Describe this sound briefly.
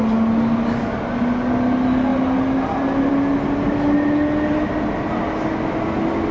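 JR 201 series electric train heard from inside its motor car MoHa 200-200: the traction motors whine and climb steadily in pitch as the train gathers speed, over a constant rumble of wheels on rail. This car carries no chopper equipment, so there is no chopper whine.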